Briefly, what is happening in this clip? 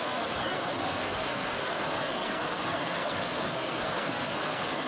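Rocky upland beck running over boulders in small cascades: a steady rush of water.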